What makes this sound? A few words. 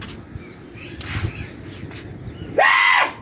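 crow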